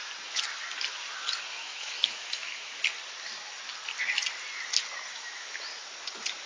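Eating by hand: irregular sharp clicks and wet smacks from fingers working rice on metal plates and from chewing, a few each second.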